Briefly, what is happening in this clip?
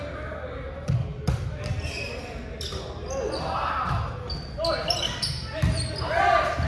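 Volleyball being struck and bouncing on a hardwood gym floor.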